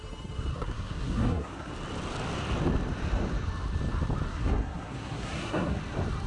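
Wind buffeting the microphone of a stratospheric balloon probe's onboard camera: a loud rushing noise in irregular gusts.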